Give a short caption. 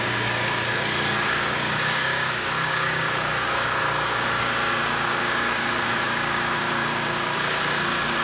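Old-style cordless Ryobi jigsaw sawing steadily through a wooden board, its blade running under constant load. The cut is seriously slow.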